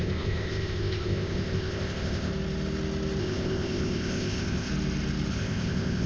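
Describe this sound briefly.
Walker riding mower's engine running at a steady pitch while mowing, with a steady hiss from the cutting deck and grass-catcher system.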